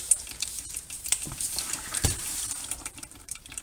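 A thin stream of gear oil running from the open drain plug hole of a VW 02J five-speed manual transmission into a catch container, with a light, irregular patter of small splashes.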